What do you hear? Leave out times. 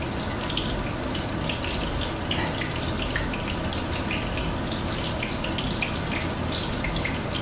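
Panko-breaded halibut pieces frying in a pan: a steady sizzle with scattered small crackles.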